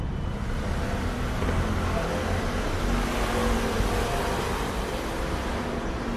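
Road traffic noise: a steady low rumble with a hiss that swells for a few seconds in the middle and eases off near the end.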